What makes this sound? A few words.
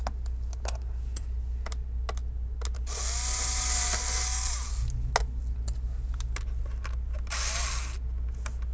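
electric screwdriver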